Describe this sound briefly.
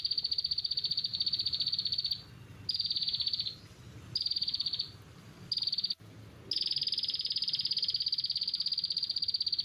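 Belalang kecek katydid (bush cricket) stridulating.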